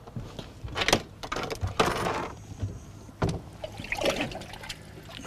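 Water splashing in a boat's livewell as a large largemouth bass is lowered in and thrashes: several irregular splashes, with a knock about three and a half seconds in.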